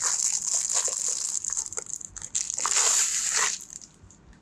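Clear plastic shrink-wrap crinkling as it is peeled and pulled off the end of a rolled playmat's tube, with a louder burst of crackling about three seconds in before it stops.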